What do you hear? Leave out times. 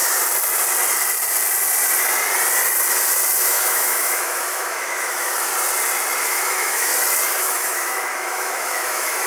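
Pressure washer spraying water and foam over a car's paint: a steady hiss of the spray over the even hum of the washer's motor.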